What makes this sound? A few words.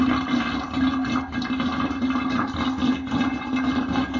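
running water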